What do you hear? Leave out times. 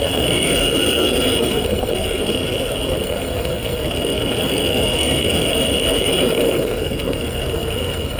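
Gmade Sawback RC scale crawler's Holmes Hobbies 27-turn brushed motor and gear drivetrain whining as it crawls up a rock slab. The whine swells and fades with the throttle and drops out briefly a few times.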